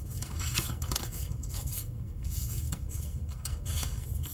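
Paper tags and die-cut paper embellishments handled and shuffled in the hands: light rustling and soft paper clicks, over a low steady hum.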